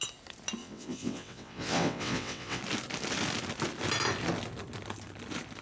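Light metallic clinks and knocks with some rustling as pistons are handled and slipped onto the connecting rods of a Harley-Davidson shovelhead engine, with one louder clunk about one and a half seconds in.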